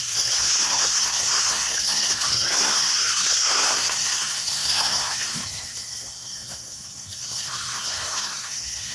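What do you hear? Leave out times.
Small sea waves washing and splashing over flat shoreline rocks, with water swirling and trickling off them.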